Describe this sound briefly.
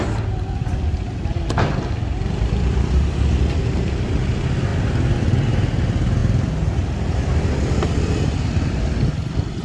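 Street traffic heard from a moving e-bike: a steady mix of passing car and motorcycle engines and road noise.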